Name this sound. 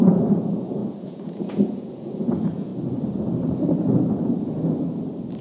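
thunder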